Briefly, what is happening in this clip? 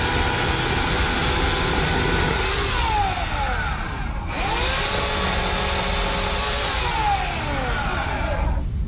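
Homelite 16-inch corded electric chainsaw running in bursts, its motor whine sagging in pitch and recovering several times as the chain bogs in cutting brush.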